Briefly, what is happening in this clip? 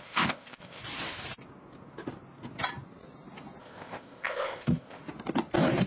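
A string of short clicks, knocks and rubbing as household gadgets are handled.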